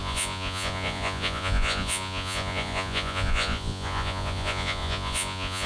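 A border collie panting in quick short breaths, over a low steady rumble.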